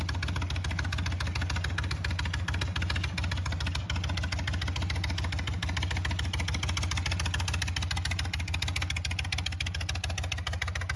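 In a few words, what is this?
motorcycle engine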